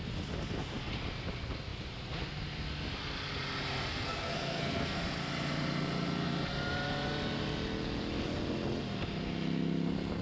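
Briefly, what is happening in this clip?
Suzuki GSX-S750's four-cylinder engine running under way, heard from the rider's position under heavy wind noise on the microphone.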